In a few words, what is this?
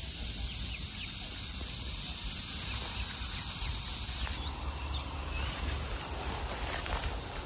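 insects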